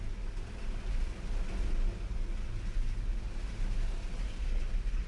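A vehicle driving: a steady, low engine and road rumble, with a rough, fluttering noise over it.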